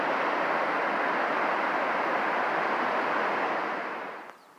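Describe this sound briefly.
Train rolling past in a steady rush of wheel and rail noise.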